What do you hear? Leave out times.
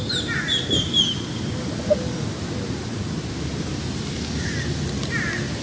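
Small birds chirping.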